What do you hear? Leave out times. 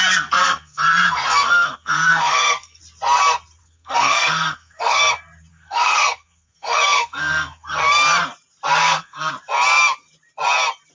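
White domestic geese honking loudly.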